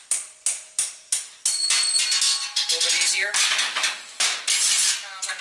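Hammer blows on a steel drift rod of a steering stem bearing race removal tool, about three sharp metallic strikes a second, driving a bearing race out of a motorcycle's steering head. The strikes stop after about a second and a half and give way to metallic clattering and ringing.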